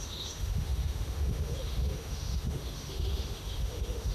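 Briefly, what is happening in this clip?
Garden songbirds singing and chirping in short, busy phrases throughout.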